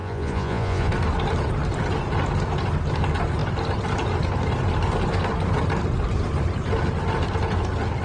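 Rainwater pouring from a gutter downspout and splashing onto a splash block, with rain spattering around it. There is a single thud about a second in.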